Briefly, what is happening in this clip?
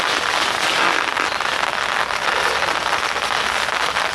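Rain pattering steadily, a dense, even crackle of fine drops.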